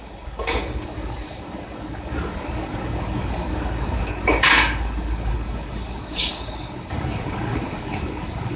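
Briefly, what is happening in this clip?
Irregular sharp metallic clicks and clinks as a metal toe ring is handled and fitted on a man's toe.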